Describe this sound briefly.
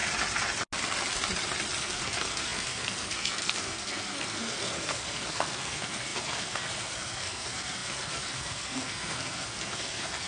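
Small waterfall running steadily: an even rush of water falling and splashing on rock and shallow water.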